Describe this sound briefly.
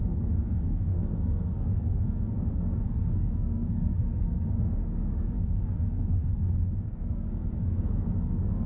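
A car driving at steady speed: a constant low rumble of tyres and engine.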